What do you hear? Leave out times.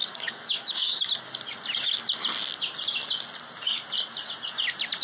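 Young grey francolin (teetar) chicks cheeping continuously in rapid, high chirps, with a few sharp clicks mixed in.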